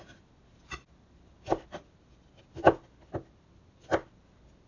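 Chef's knife cutting broccoli on a bamboo cutting board: separate knocks of the blade striking the wood, about five of them at uneven intervals.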